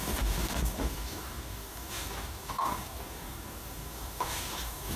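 A dog rustling and pawing through a pile of blankets and comforters while burying a bone, with a few thumps and knocks about half a second in and a brief faint squeak around two and a half seconds in.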